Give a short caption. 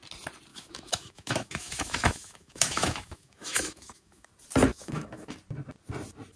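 Unboxing handling noise: paper and plastic packaging rustling and crinkling in irregular bursts, with light knocks as the power adapter, the sticker packet and the laptop are handled.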